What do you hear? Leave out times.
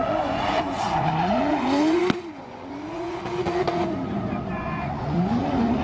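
Drift cars' engines revving up and down over and over as the cars slide, with tyres squealing.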